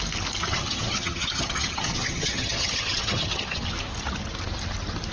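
Water splashing and trickling: a small fountain jet falling into a stone-lined pond, and pump-circulated water running down a rock-lined stream bed.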